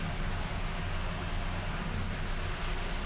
Utena, Lithuania, in the well
some partly open rainwater drainage well. small omni micropphones.
Utenos apskritis, Lietuva